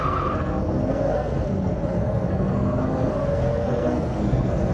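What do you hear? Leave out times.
Inside the cabin of a 400 hp Mitsubishi Lancer Evolution IX, its turbocharged four-cylinder engine revving up and down hard while the tyres squeal in several long stretches as the car slides through slalom turns on worn winter tyres.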